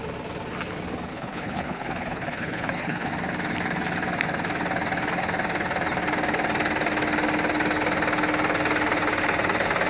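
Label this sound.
truck engine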